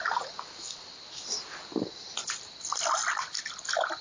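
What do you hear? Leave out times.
Irregular wet splashes, drips and squelches of a small crucian carp being landed and handled at the water's edge.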